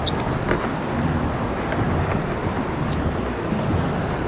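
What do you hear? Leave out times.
Wind on the microphone over water lapping around a kayak, with a few small clicks and splashes scattered through.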